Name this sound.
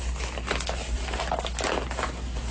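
paper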